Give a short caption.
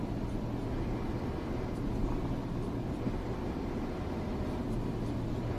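Steady engine and road noise inside a truck cab cruising on the expressway.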